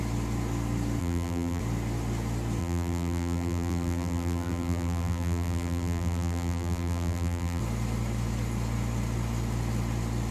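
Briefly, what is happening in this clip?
Steady low hum of a running machine.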